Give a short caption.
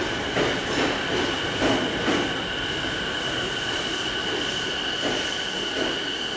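JR Keihin-Tohoku/Negishi Line electric commuter train arriving at a platform and slowing to a stop, its wheels clacking over rail joints.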